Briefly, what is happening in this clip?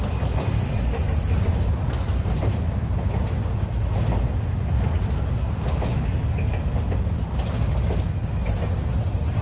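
Freight train rolling past with a steady heavy rumble, its wheels clicking over the rail joints.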